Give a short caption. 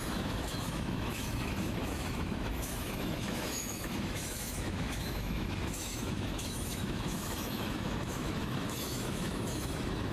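Freight train cars rolling past at a grade crossing: a steady rumble of wheels on rail with a repeated clatter of wheels over the joints.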